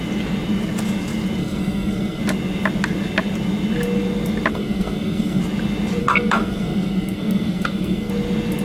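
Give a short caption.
A steady low hum with a few short, sharp clicks, mostly doubled, from the navigation knob of an Edwards Vigilance II cardiac output monitor being turned and pressed to set a lab value.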